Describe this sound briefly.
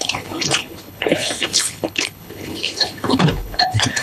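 Close-miked eating.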